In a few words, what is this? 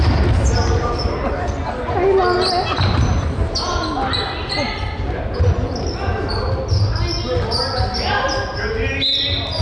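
basketball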